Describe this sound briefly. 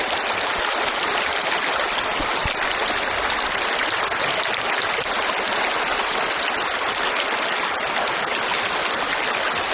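Shallow mountain stream running over stones and small rapids: a steady rush of water with no breaks.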